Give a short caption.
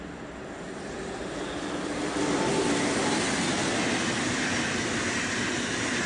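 ICE high-speed electric train approaching and passing at speed.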